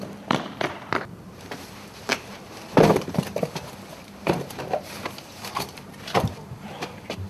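Irregular footsteps and knocks of a person running and then climbing down into a brick pit, with one louder thump about three seconds in.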